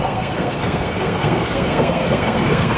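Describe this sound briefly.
Narrow-gauge steam train drawing near and passing close: the engine's running rumble, and wheels clicking over the rail joints.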